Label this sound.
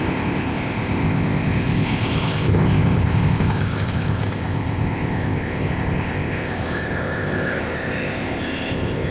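engine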